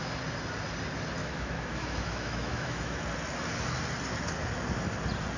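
Steady city street traffic noise: a low rumble of vehicle engines and tyres passing on the road.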